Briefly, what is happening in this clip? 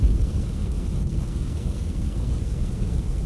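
Rainstorm.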